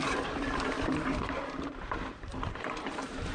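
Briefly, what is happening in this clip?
Mountain bike riding over a dirt singletrack: knobbly tyres rolling on loose ground, with frequent knocks and rattles from the bike over bumps, and wind rumble on the microphone.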